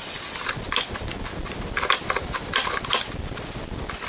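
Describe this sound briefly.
Scattered small metal clicks and taps as hands fit a chrome scale pan and its pivot fittings onto a balance scale's base.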